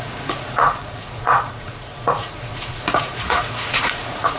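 Metal spoon knocking against a stainless steel bowl while stirring a thick flour, yeast and water paste, about six sharp knocks at an uneven pace.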